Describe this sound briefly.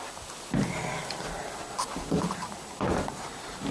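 A few irregular knocks and clicks of someone walking through a room with a handheld camera: footsteps and handling bumps.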